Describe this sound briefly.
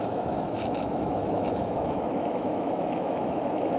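Skateboard wheels rolling on pavement.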